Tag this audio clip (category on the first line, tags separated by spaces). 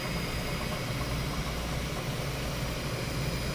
Sound effects > Other mechanisms, engines, machines
3D-Printer Machine Manufacturing